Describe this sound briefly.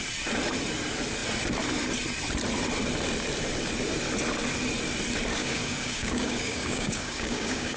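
Ibis Ripley 29er mountain bike riding a rough dirt trail: tyres rolling over dirt and rock under a steady rush of noise, the bike rattling.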